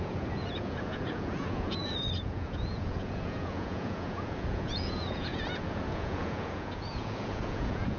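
Laughing gulls giving short, high calls in two clusters, about two and five seconds in, with a few single calls between, over a steady wash of surf and wind on the microphone that buffets near the end.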